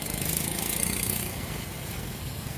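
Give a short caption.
Passenger train rolling past a level crossing.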